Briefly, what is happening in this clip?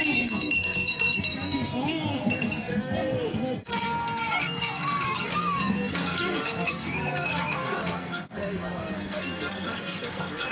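Cyclocross spectators ringing cowbells and shouting encouragement as riders pass.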